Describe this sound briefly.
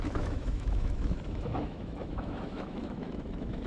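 Mountain bike being ridden over a dirt trail: tyres rumbling on the ground and the bike rattling and clicking over bumps, with wind rumbling on the microphone.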